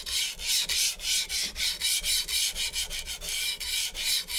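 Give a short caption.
HAP40-steel chef knife scraping on a coarse 120-grit sharpening stone in rapid back-and-forth strokes, raising a burr on the edge.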